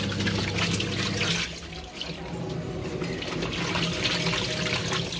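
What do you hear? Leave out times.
Onida 6.5 kg fully automatic top-load washing machine churning a load of clothes in water, with sloshing and splashing over a steady low hum.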